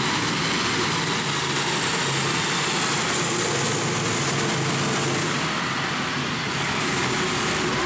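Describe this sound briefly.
Engine of a tracked rice-hauling carrier (máy cộ) running steadily as the machine drives along.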